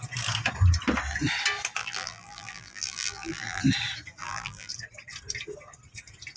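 Diesel fuel trickling and dripping from a Chevrolet Duramax's loosened fuel filter housing into a pan below, with scattered light clicks and knocks of hands and tools on the housing.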